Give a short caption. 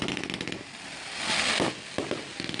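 Fireworks display.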